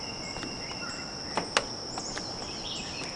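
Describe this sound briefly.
Steady high-pitched drone of insects in the woods, with birds calling over it.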